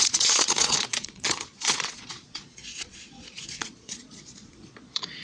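Foil wrapper of a football card pack being torn open and crinkled: a dense crackle for about the first second, then scattered light snaps and clicks as the cards are pulled out and handled.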